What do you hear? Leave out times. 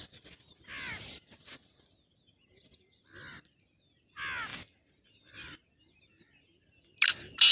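Black francolin calling.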